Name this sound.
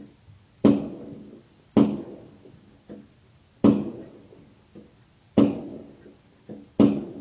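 fireworks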